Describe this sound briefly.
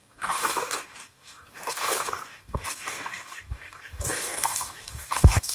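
Shallow pond water splashing and sloshing in short bursts as a clay pot is pushed through it by someone wading.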